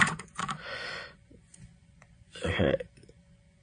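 Light plastic clicks and ticks as a section of Yamaha Reface CS keys is handled, with a short hiss about a second in. A brief low vocal hum from the man comes near the end.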